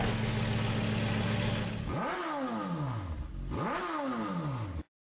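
Mid-engined supercar idling steadily and loud through a makeshift straight-pipe exhaust. Then come two quick revs that rise and fall, about a second and a half apart, and the sound cuts off suddenly near the end.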